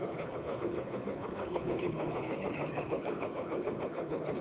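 A large-scale model train running over track and points, with a fast, regular pulsing rhythm.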